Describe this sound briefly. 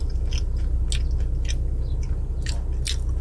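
Close-up chewing and crunching of dried fruit, with many scattered crisp crackles.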